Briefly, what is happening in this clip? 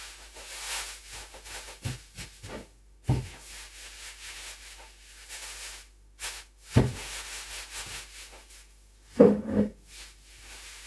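A clear plastic bag crinkling and rustling as dough is kneaded and scooped inside it on a kitchen counter. About seven sharp knocks and thuds are spread through it, as the dough or a bowl is set down.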